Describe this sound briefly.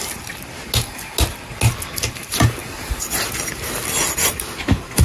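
Knife scraping the scales off a large grass carp.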